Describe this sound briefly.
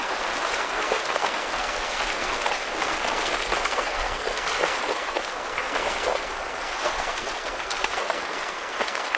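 Shallow mountain river rushing over rocks, loud and close.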